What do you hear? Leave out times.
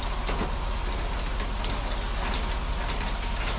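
Car driving, heard from inside the cabin: a steady low engine and road rumble with tyre noise, broken by a few faint clicks.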